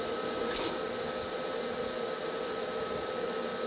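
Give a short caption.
TIG welding arc on a thin steel car body panel, a steady hiss with a constant hum, as filler rod is added to fill a trim hole.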